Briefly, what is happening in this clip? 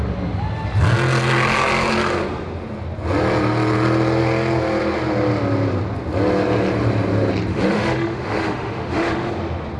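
Monster truck's supercharged V8 engine revving hard, rising and falling in pitch several times as the truck drives the dirt course and jumps.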